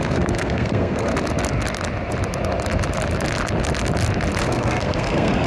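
Large Lake Superior storm waves breaking on a rock breakwall, a faint steady rush of surf and wind, with many small crackling ticks scattered through it.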